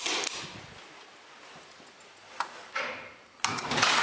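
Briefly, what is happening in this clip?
Roped hydraulic elevator: clicks and knocks from its doors.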